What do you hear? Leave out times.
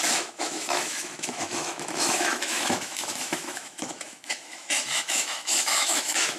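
Cardboard shipping box being cut and torn open: a small knife slitting packing tape and cardboard.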